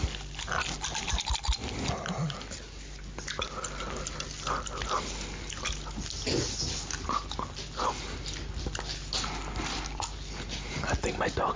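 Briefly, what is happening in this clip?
Close-miked mouth sounds of biting, licking and chewing on a very hard giant gummy candy: irregular wet clicks and smacks, over a faint steady low hum.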